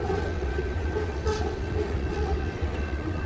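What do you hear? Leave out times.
Freight train of tank cars rolling past at a steady speed: continuous rumble of wheels on rail, with scattered clicks as the wheels cross rail joints and a thin steady high-pitched whine.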